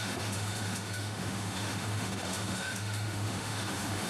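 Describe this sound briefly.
WA Flex 514 bottle case-packing machine running: a steady low hum under continuous clatter from its drive chains and moving parts, with scattered sharp clicks.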